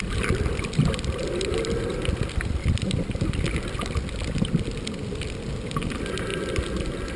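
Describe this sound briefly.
Underwater ambience picked up by a submerged camera: a muffled, uneven low rumble of moving water with scattered sharp clicks and crackles.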